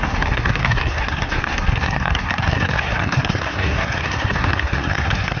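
Motorcycle riding along at a steady pace: the engine running, with wind rushing over the bike-mounted microphone.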